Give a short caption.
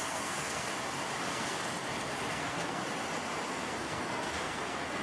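Steady traffic noise from a busy multi-lane road, cars and trucks passing as one continuous wash.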